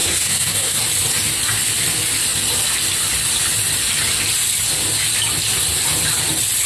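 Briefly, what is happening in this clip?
Kitchen tap running steadily into a stainless steel sink as hands are washed under the stream.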